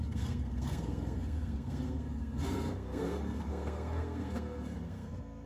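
Car engine running with a deep rumble, revving up and back down about two and a half to three and a half seconds in.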